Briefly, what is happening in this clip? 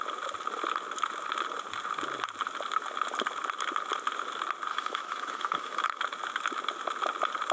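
Underwater ambience picked up through a camera housing.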